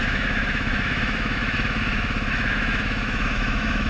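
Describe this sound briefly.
Dirt bike engine running at low speed, heard from on the bike as it rides along a sandy track.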